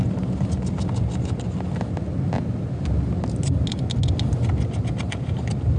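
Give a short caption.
Light metallic clicks and small taps, scattered and in little clusters, as tiny screws are backed out of a car CD player's sheet-metal top cover with a precision screwdriver and set down, over a faint low rumble.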